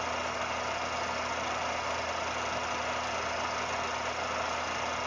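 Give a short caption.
Steady mechanical whir of a 16mm film projector running, with a constant hum and a few fixed tones that never change.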